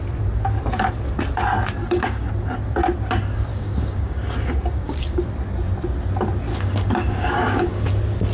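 Scattered clicks, taps and knocks as a garden hose and its fitting are handled on a homemade angle-grinder core drill, over a steady low hum. The grinder is not running.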